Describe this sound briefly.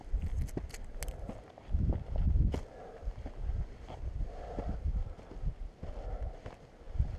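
Footsteps in riding boots scrambling over loose rock on a steep slope, with heavy breathing and irregular low thumps and knocks as a dirt bike is pushed uphill by hand.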